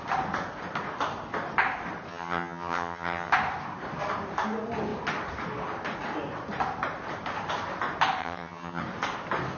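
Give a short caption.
A table tennis rally.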